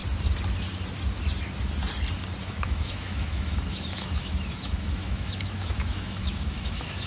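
Outdoor field ambience: a steady low wind rumble on the microphone, with scattered short bird chirps and one sharp click about three seconds in.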